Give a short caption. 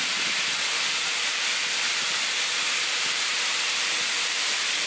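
Steam locomotive No. 85 Merlin venting steam.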